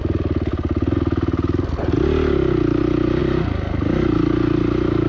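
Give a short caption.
Off-road racing dirt bike engine heard on board, revving up and down as the throttle opens and closes.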